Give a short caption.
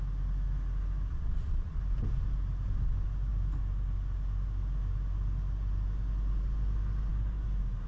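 Scania CN280UB city bus on the move, heard from inside the passenger cabin: its 9.3-litre Scania DC9 five-cylinder diesel and the road noise make a deep, steady drone.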